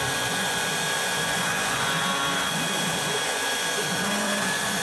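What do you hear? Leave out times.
CNC router spindle whining steadily while engraving lettering with a V-bit, with the stepper motors humming in shifting pitches as the gantry moves.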